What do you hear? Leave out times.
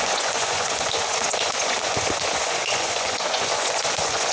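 Raw banana pieces coated in besan batter deep-frying in hot oil: a steady sizzle with scattered small crackling pops.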